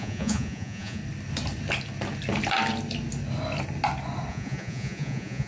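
Washed pieces of mulung palm heart (umbut) dropped by hand into a wok of liquid, plopping and splashing one after another. Near the middle the water left in the bowl is poured into the wok, over a steady low hum.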